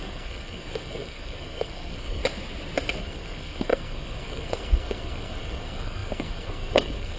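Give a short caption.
Steady low wind rumble on the microphone.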